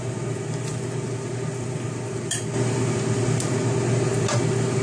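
A few light clinks of dishes over a steady low room hum: sharp ones about two and a half and four and a half seconds in, with a fainter one between.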